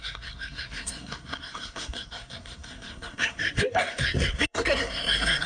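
A person laughing, a quick run of breathy chuckles that grows louder after about three seconds, broken by a sudden momentary dropout in the sound near the end.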